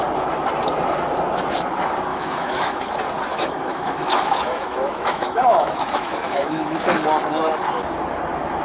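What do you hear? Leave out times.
Heavy trucks' diesel engines running steadily, with a few sharp metallic clicks and clinks from the rigging.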